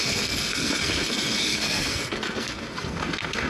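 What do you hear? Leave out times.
Mountain bike rolling down a dirt singletrack: tyres running over dirt and loose rock, with the rear freehub's ratchet buzzing as the bike coasts.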